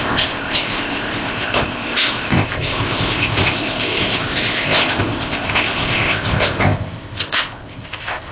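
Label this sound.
film editing table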